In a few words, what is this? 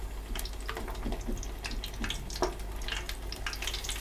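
frying food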